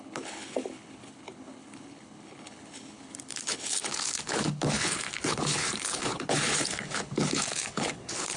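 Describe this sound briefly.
Slime being stretched, pulled and kneaded by hand.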